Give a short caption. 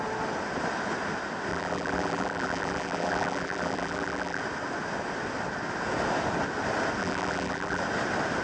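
Wind rushing over the microphone of a sport motorcycle at motorway speed: a steady rush of air.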